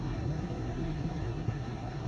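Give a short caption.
Claas Lexion combine harvester running steadily under load while harvesting rapeseed: a low engine drone with several steady tones from the threshing machinery on top.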